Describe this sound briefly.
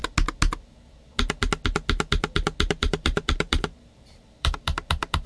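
Typing on a NuPhy Air96 low-profile keyboard with Gateron x NuPhy Wisteria linear switches and nSA ABS shine-through keycaps.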